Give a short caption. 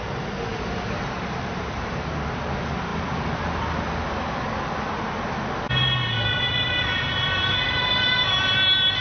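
Street traffic noise.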